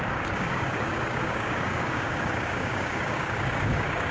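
Steady low rumble of idling diesel semi trucks.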